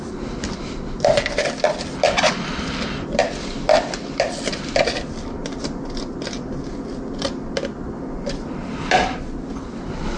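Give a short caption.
Kitchen utensils and dishes clinking and knocking.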